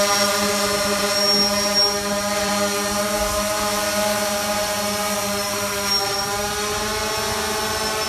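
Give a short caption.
Quadcopter drone's propellers humming steadily as it hovers, one buzzing tone with many overtones.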